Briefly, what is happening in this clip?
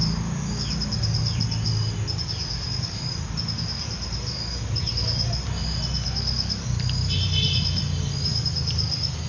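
Crickets chirping in a steady, even rhythm of short high-pitched pulses, over a low background rumble.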